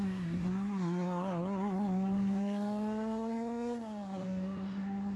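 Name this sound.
rally car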